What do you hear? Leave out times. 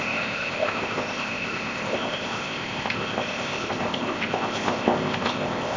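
Vintage passenger coaches rolling past slowly, their steel wheels running on the rails with a steady noise, scattered clicks and a faint steady high ring.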